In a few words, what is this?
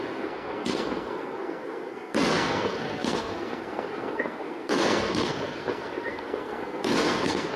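fireworks cake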